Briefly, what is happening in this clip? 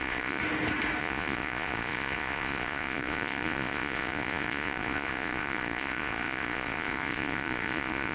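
A noisy bicycle being ridden over wet asphalt: a steady hiss of tyres and drivetrain, with occasional faint clicks and rattles from the bike.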